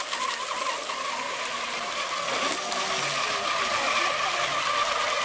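Several radio-controlled racing hydroplanes running flat out, their small high-revving engines making a steady high whine that wavers slightly as they race.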